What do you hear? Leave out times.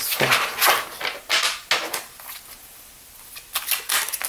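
A new tarot deck being shuffled by hand, overhand style.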